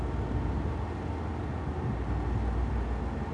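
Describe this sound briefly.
KiHa 121 diesel railcar's engine running at idle, a steady low diesel rumble that swells a little at times.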